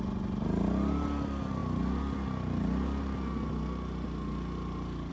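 Westinghouse iGen2500 inverter generator's engine running just after a pull start with the choke on. About half a second in its speed rises and wavers unevenly for a couple of seconds, then settles into a steady run.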